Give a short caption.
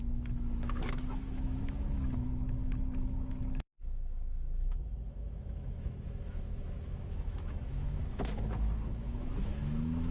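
Off-road vehicle's engine running under a low rumble, its pitch mostly steady with small rises and dips.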